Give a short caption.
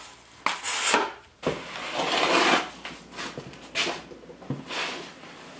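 Wet concrete being scooped with a shovel from a plastic mixing tub, dropped into a countertop form and worked with a hand trowel: irregular bursts of scraping and sloppy plops with short pauses between.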